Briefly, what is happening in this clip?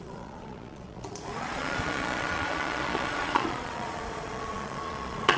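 Small electric motors of a dual 12 V car fan whirring, run from a 12 V power supply through bare wire clips.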